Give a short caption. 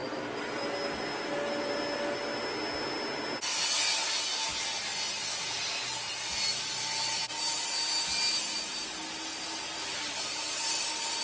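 A Dyson vacuum, used here as dust extraction, whines up to speed.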